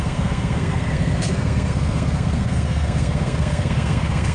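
A vehicle engine running at idle: a steady low rumble, with a short sharp click about one and a half seconds in.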